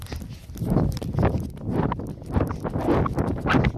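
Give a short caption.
A child running while carrying a phone: quick, uneven footfalls mixed with knocks and rubbing as the phone jostles against clothing.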